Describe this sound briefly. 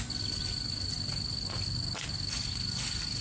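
Insect trilling at one high, steady pitch. It comes first as two short triple chirps.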